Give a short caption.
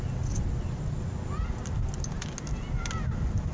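Wind rumbling on the microphone, with scattered small clicks and crackles from a small item of food being peeled by hand.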